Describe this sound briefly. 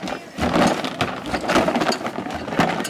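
Large painted cardboard boxes tumbled end over end across grass, making repeated, irregular thuds and knocks. The boxes are built to make noise when knocked about.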